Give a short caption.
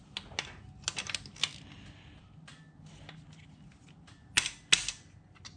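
Sharp metallic clicks and taps of a lever-type valve spring compressor and valve-train parts being worked on a 4.3L Vortec V6 cylinder head, as the springs are compressed.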